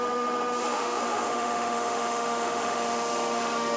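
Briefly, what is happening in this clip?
Porter-Cable benchtop jointer running.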